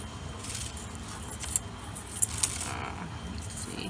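Small Christmas ball ornaments and their wire being handled on a table, giving scattered light clinks and rattles over a steady low background hum.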